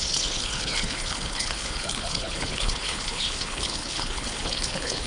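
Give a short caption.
A hot pan of food, sealed under a baked bread crust, sizzling and crackling.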